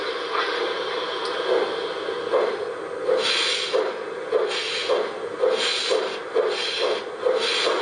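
The LokSound sound decoder in an LGB model of HSB steam locomotive 99 7237-3 plays recorded steam-locomotive sounds through the model's speaker. A steady hiss gives way, about two to three seconds in, to regular exhaust chuffs of two to three a second, each with a burst of hiss, as the locomotive works.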